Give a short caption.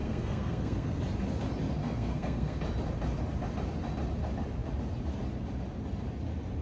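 A freight train's empty open-top rock cars rolling past close by: a steady, heavy rumble of steel wheels on rail.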